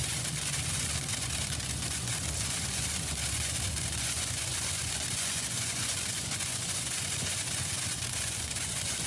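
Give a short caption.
Black Cat 3 Minute Fountain, a ground firework fountain spraying sparks: a loud, steady hiss with rapid crackling.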